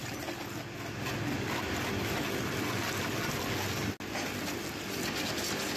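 Bike-wash pressure washer running steadily, its pump humming under the hiss of water spraying onto a motorcycle. The sound drops out for an instant twice.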